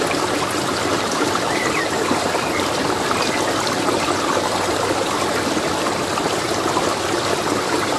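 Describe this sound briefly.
A stream running steadily with an even rush of flowing water, and a few faint, short bird chirps now and then.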